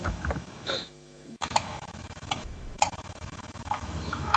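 A handful of faint, scattered clicks from working a computer's mouse and keyboard.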